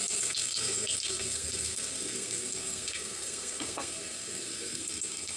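Cumin seeds, mustard seeds and dried red chillies sizzling in hot oil in a metal kadai, with sharp crackles and pops of the seeds spluttering, frequent at first and thinning out toward the end. The spluttering is the tempering (tadka) frying in properly heated oil.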